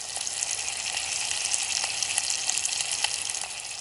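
Two eggs and chopped meat frying in a small camping pot on a gas stove: a steady, faint sizzle with scattered small crackles.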